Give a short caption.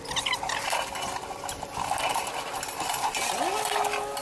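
A metal chain clinking and rattling as it is handled against a steel pipe and drum, with dry leaves rustling. A faint steady drone in the background changes pitch a few times.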